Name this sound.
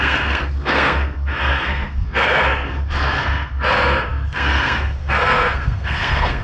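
breathing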